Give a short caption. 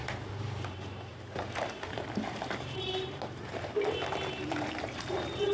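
Soft white cement chunks crushed by hand in a bowl of water: wet crumbling and squelching with scattered small crackles and splashes.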